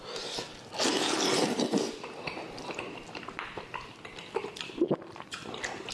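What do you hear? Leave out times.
Close-up eating sounds of a person biting into and chewing a sticky braised beef rib: wet slurping, sucking and smacking, with clicks from the mouth and the meat tearing.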